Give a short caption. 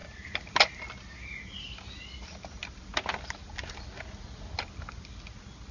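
Plastic clicks and knocks from a Bruder Valtra T191 toy tractor being handled and its hinged bonnet lifted.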